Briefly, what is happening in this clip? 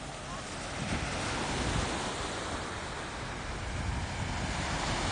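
Ocean surf washing on a beach, with wind buffeting the phone's microphone in irregular low rumbles.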